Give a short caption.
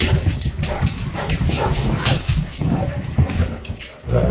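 A Saint Bernard and a German Shepherd puppy playing rough: dog whimpers and small yips over sharp clicks and a low rustle of scuffling.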